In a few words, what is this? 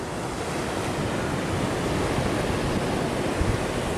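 ocean waves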